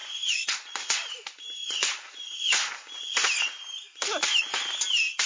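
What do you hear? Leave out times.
Beehive rocket barrage (蜂炮) going off.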